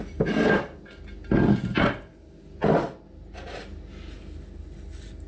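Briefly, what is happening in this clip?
Kitchen dishes and utensils handled on a countertop: a ceramic baking dish set down beside a wooden cutting board.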